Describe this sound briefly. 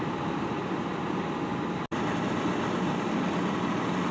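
Fire truck's diesel engine running steadily, a constant mechanical drone.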